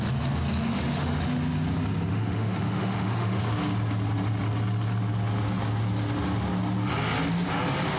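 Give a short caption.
Monster truck engines running loud and steady.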